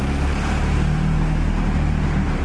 Another tunnel during soundwalk